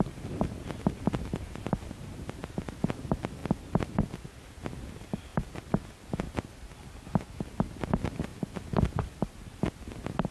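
Footsteps on a coarse sandy beach: short crunching steps, about two or three a second, with low thumps.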